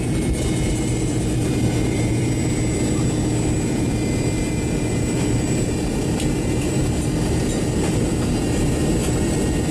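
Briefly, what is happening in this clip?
An MD-88's two rear-mounted Pratt & Whitney JT8D-219 turbofans running steadily at taxi power, heard inside the rear cabin: an even engine roar with a constant low hum and a thin high whine over it.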